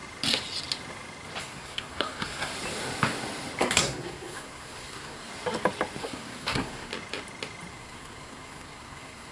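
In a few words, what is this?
hand handling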